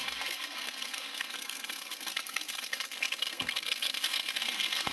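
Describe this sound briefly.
Fireworks crackling and fizzing steadily: a spark waterfall pouring from a balcony and rockets trailing sparks.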